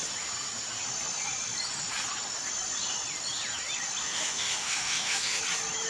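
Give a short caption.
Insect and bird ambience: a steady high insect hum, rapid pulsing insect trills at intervals, and scattered bird chirps.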